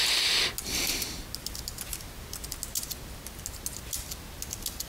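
Typing on a computer keyboard: faint, irregular key clicks, with a short hiss in the first second.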